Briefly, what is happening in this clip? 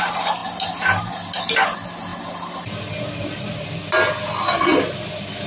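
A metal spoon stirring and scraping a thick beef-and-pea masala in a metal cooking pot, with repeated clinks against the pot.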